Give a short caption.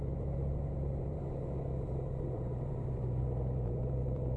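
Road vehicle driving at a steady speed.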